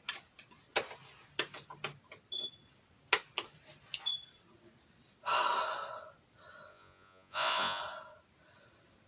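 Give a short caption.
Close-miked wet mouth clicks and smacks of chewing food.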